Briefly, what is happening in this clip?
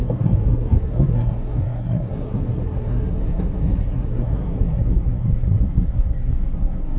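Car interior noise while driving slowly: a steady low rumble of engine and tyres on wet pavement, heard from inside the cabin.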